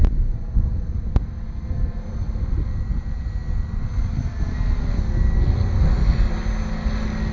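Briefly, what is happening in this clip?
HK450GT electric RC helicopter in flight: the steady whir of its rotor blades with a faint high whine from its Align 430XL brushless motor, under a heavy low rumble.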